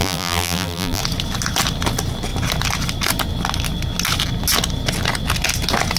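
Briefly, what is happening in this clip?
Trading cards, plastic card sleeves and pack wrapping being handled: irregular crinkles and light clicks.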